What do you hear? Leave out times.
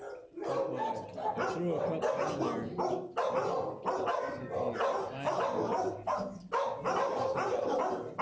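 Many dogs barking in shelter kennels: a loud, dense chorus of overlapping barks that carries on throughout, easing off briefly a couple of times.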